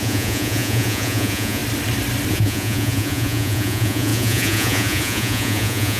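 Steady hissing kitchen noise over a low hum, with a single short knock about two and a half seconds in.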